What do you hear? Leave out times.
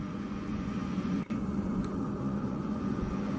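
Boeing C-17 Globemaster III's four Pratt & Whitney F117 turbofan engines running at taxi power as the jet turns on the apron: a steady whine over a low hum and rumble.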